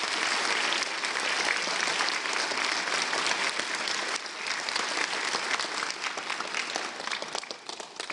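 An audience applauding, many hands clapping at once; the applause tails off near the end.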